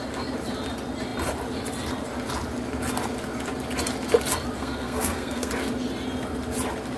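A wooden spatula scraping and knocking against a wok as egg is stirred and scrambled in hot oil, with a light sizzle and irregular taps, over a steady low hum.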